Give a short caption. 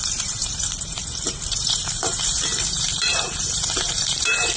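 Sliced onions sizzling in hot oil in a steel kadai, stirred with a steel ladle that clicks and scrapes against the pan. A few sharp ladle taps come first.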